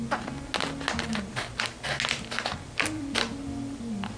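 Scissors snipping open a plastic anti-static bag: a series of sharp, irregular clicks, with the bag crinkling.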